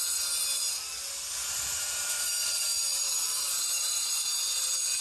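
Corded angle grinder cutting and grinding into a concrete sidewalk: a high whine over a gritty hiss. It eases off about a second in, bites back in, and stops abruptly at the end.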